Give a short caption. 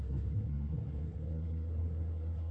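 Inside a moving diesel passenger train.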